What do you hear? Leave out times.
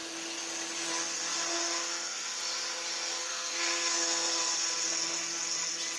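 Small milling machine climb milling with a quarter-inch four-flute carbide end mill, spindle at roughly 1,200 to 1,500 rpm, the table fed by hand. A steady motor whine runs under the cutting noise, which swells and eases as the cut loads up.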